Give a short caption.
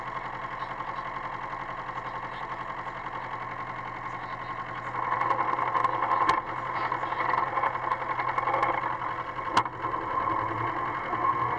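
Engine of a Lister rail truck running steadily with a rapid beat.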